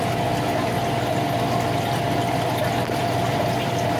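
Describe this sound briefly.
Water running through an aquarium sump, a steady flowing, trickling noise over a steady hum, with a few faint ticks.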